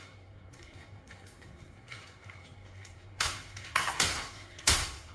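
Plastic Paw Patrol toy vehicle being handled and snapped together: faint fiddling at first, then about five sharp plastic clicks and clatters in the last two and a half seconds.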